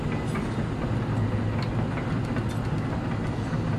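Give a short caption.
Steady low rumbling background noise with a hum underneath and a few faint ticks.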